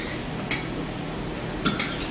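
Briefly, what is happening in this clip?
Forks clinking and scraping against dinner plates as two people eat, in irregular runs of short, sharp clicks, with mouth sounds of chewing.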